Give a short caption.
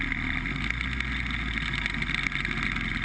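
BBV2+2 hovercraft's engine and thrust fan running steadily as the craft travels over the ice.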